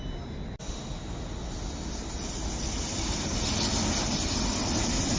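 Frecciarossa high-speed train running through the station: an even rushing noise that grows steadily louder as it approaches.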